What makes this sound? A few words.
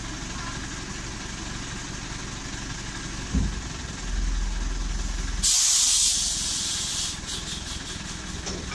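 diesel locomotive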